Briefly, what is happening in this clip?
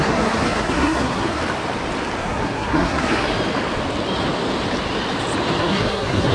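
Sea swell washing and breaking against the rocks below, a steady rushing noise, with wind on the microphone.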